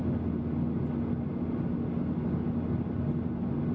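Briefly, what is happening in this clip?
Steady cabin noise inside a Boeing 737-800 in flight, heard from a seat over the wing: the rush of air and the drone of its CFM56-7B turbofans, with a steady low hum.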